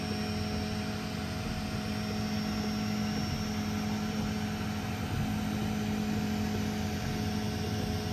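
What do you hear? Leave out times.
3D printers running mid-print, a Snapmaker 2.0 A350T and a Prusa Mini+: a steady hum of cooling fans and stepper motors over an even hiss.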